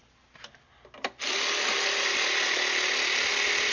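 Handheld power tool running steadily for about two and a half seconds, starting about one and a half seconds in and cutting off sharply near the end, undoing a fastener on the truck engine's EGR pipe.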